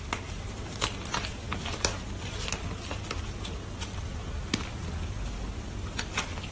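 Pink reformed gym chalk crunching and crackling as hands squeeze and break up chunks: faint scattered crackles, with two louder crunches right at the start.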